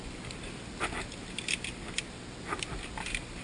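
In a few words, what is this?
carabiner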